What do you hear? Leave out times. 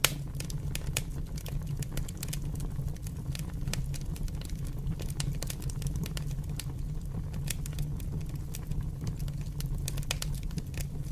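Open fire burning: a steady low rumble of flames under constant crackling.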